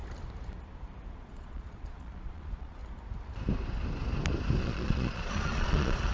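Low rumble of wind on the microphone of a bicycle-mounted camera while riding, with tyre and road noise. About three and a half seconds in it grows louder and hissier, with a single sharp click a little later.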